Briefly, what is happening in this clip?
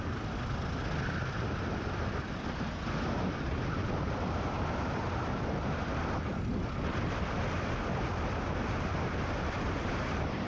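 Onboard sound of a racing kart's engine running hard at racing speed.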